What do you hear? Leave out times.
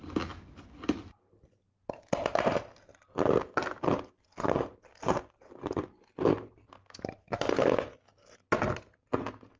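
Close-miked crunching of ice being bitten and chewed.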